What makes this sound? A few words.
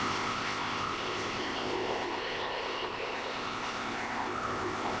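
freight train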